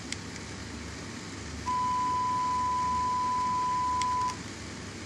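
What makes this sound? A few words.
test tone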